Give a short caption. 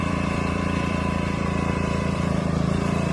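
Small engine of a Canycom four-wheel riding carrier running steadily as it drives along.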